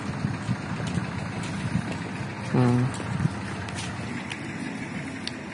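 Steady outdoor background noise, with one short burst of a person's voice about two and a half seconds in and a few faint clicks.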